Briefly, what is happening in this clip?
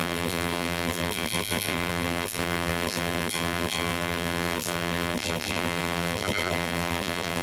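Asari clam shells clicking against each other and the stainless steel frying pan as they are turned with tongs: a scatter of sharp, irregular clinks, several in quick pairs, some ringing briefly.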